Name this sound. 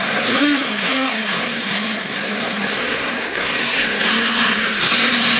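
RC boat engine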